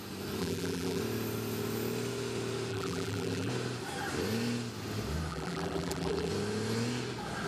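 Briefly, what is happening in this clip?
Off-road vehicle engine under heavy throttle in mud, revving up and down.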